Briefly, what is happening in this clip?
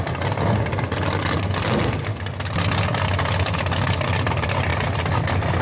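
Top Sportsman drag car's engine idling with a steady low lumpy note as it creeps forward.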